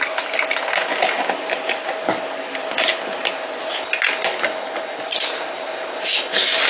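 Plastic LEGO bricks and minifigures clicking and rattling as they are handled and fitted onto a model, in scattered soft clicks with a quicker run of them near the end.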